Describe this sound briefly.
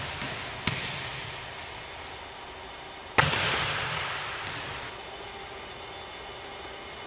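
Volleyball serve drill in an echoing empty gym.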